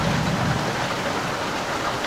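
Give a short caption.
Steady rain hissing during a thunderstorm.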